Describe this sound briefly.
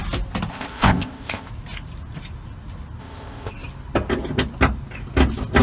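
A string of hard knocks and metal clunks, plausibly a breaker bar being worked against the hatch latch from inside a stripped Nissan 240SX to force the hatch open.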